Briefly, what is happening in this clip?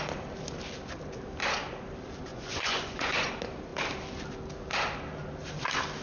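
Baseball bat hitting tossed balls in toss batting.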